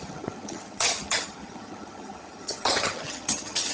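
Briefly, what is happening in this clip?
Irregular sharp clicks and clinks as a Ragdoll kitten plays with a toy on the floor, about a dozen scattered taps.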